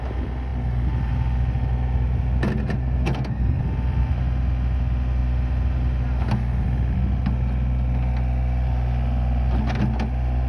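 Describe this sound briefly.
Compact utility tractor's engine running steadily as its front-end loader pushes and carries dirt.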